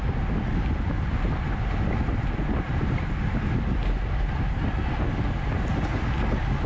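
Steady, loud wind rushing over a bike-mounted camera's microphone while riding at about 25 mph.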